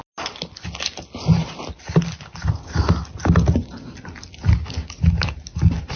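A puppy gnawing on a chew: irregular crunches and bites, roughly two a second.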